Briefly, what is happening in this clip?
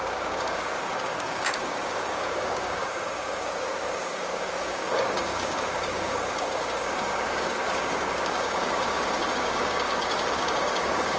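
Steady running hum of a fishing boat's engine.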